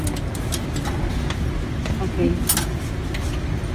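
Coin being fed into a ticket vending machine's coin slot: a few light clicks, then one sharp clack a little under three seconds in, over a steady low rumble.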